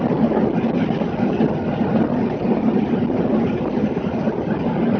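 Steady roar inside the cabin of a Boeing 737-800 slowing on the runway after touchdown: engine noise mixed with the rumble of the landing gear rolling on the runway.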